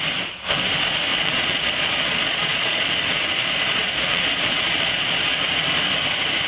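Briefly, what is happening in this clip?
Steam tank locomotive No. 403 standing still and venting steam low along its side near the cylinders: a loud, steady hiss.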